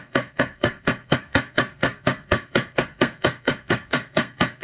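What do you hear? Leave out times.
Small hammer tapping a small rivet against a metal backing block, peening the rivet over to close a linkage joint.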